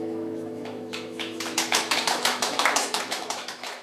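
Final chord of a nylon-string classical guitar ringing out and fading, then a small audience claps from about a second in, the applause thinning out near the end.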